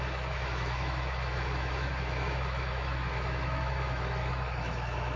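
Case IH Puma 140 tractor's six-cylinder diesel engine running steadily under load while pulling a disc harrow, a constant low drone.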